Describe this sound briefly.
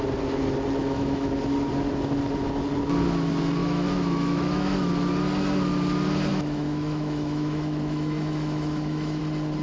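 Electric boat running at speed: the steady whine of its E-Motion 180 HP electric outboard over rushing water and wind.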